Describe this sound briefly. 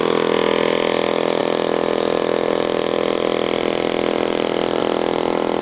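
Pannónia boxer engine driving a small boat, running steadily under way.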